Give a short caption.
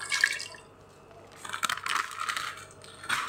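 Water poured from above into a stainless-steel pot of uncooked rice, coming in several separate spurts.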